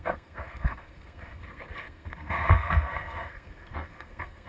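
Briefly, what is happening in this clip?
Choppy sea water sloshing and slapping against a kayak hull in irregular swells, with a few heavier thumps and wind buffeting the microphone.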